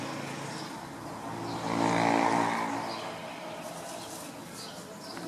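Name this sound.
vehicle engine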